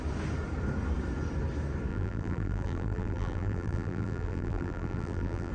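ThyssenKrupp scenic traction elevator cab travelling in its hoistway, heard from inside the cab as a steady low rumble with a few faint steady tones above it.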